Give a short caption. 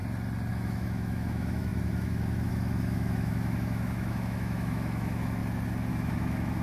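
John Deere riding lawn mower's engine running at a steady speed as the mower drives across the lawn, a constant low drone with no changes in pitch.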